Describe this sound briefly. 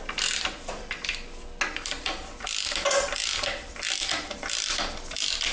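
Hand socket ratchet wrench clicking in short bursts of strokes as bolts are run down and snugged.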